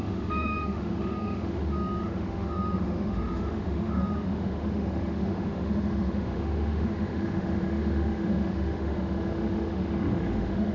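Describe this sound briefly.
Electric Mantsinen 95 hydraulic material handler running with a steady hum as it swings its clamshell grab.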